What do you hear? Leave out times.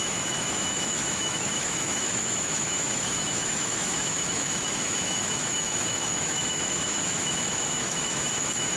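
Insects droning steadily, two unbroken high-pitched tones over an even background hiss.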